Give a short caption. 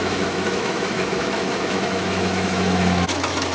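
Combine harvester's engine running with a steady hum.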